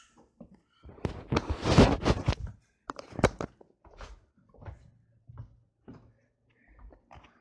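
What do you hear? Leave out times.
Handling noise from a handheld camera being moved about: scattered knocks and clicks.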